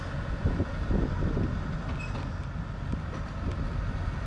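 Tractor engine running as it pulls a hay wagon, with the wagon rolling and rattling along the path: a steady low rumble with small knocks.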